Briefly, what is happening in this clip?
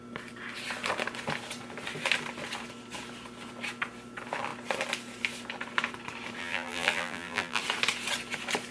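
Glossy magazine pages rustling and crinkling in the hands as they are handled and turned, with many irregular crackles and soft clicks.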